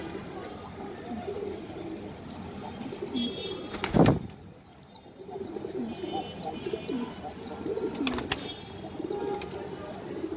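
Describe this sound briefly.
Domestic pigeons cooing over and over while feeding on grain in a loft, with faint higher chirps.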